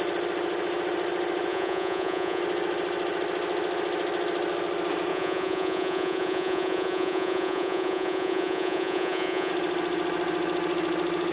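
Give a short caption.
Belt-driven high-pressure piston air compressor running steadily, its electric motor driving the air-cooled pump through belts with a constant mechanical drone.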